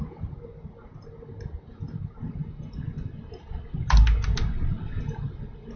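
Computer mouse and keyboard clicks at a desk: faint scattered ticks, then a cluster of louder clicks with a dull thud about four seconds in.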